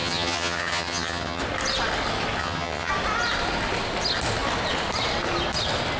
Del Buen Pastor Plaza, Donostia, Gipuzkoa, Espagne - Break a Bottle
Break a Bottle, city noise
Captation : ZOOM H6
Gipuzkoa, Euskadi, España